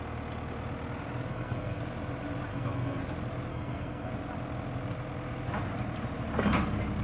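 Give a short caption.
Tata Hitachi Zaxis 120 tracked excavator's diesel engine running steadily as it digs.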